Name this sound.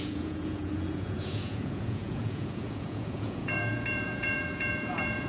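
crossing bell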